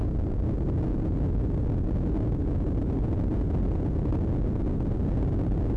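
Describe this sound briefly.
Boeing 757 jet engines at takeoff power, heard inside the cabin over the wing during the takeoff roll.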